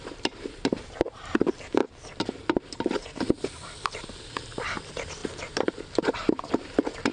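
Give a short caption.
A spoon scraping and clacking against a metal pot as lemongrass, galangal and lime leaves are stir-fried, a quick irregular run of scrapes and knocks.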